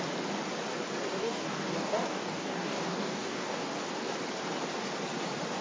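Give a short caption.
Shallow stream running over rocks: a steady, unbroken rush of water.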